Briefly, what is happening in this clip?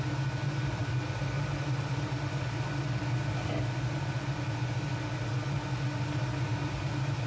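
Steady hum of a kitchen appliance running.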